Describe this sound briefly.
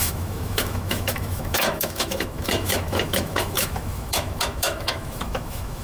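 Sharp metal clicks and clinks from a tractor's axle hub being turned and worked by hand.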